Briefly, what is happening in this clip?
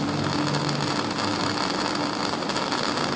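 Tin-can pop-pop boat, its flat diaphragm boiler heated by a tealight, putt-putting as a fast, even stream of clicks while steam pulses flex the diaphragm and drive water through its copper tubes.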